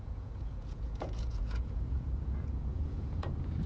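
A steady low rumble of wind on the microphone, with three short sharp taps of a knife on a bait board as gizzard shad is cut into chunks for catfish bait.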